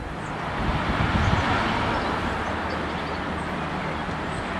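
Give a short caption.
Outdoor town ambience.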